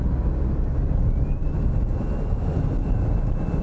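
Honda S660's turbocharged three-cylinder engine, with its HKS Legamax Sports aftermarket exhaust, and tyre noise while driving, a steady low rumble. A faint high whine rises a little over a second in and holds.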